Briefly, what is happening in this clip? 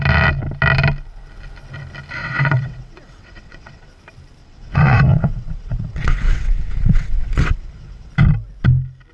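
Skis scraping and hissing over firm snow through turns, coming in bursts with short quiet spells between them.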